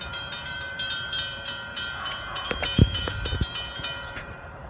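Railroad grade-crossing warning bell ringing in quick, even strikes while the crossing gates lower, warning of an approaching train; it stops about four seconds in. A loud thump about three seconds in.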